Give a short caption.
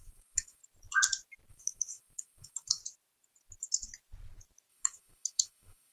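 Typing on a computer keyboard: faint, irregular key clicks.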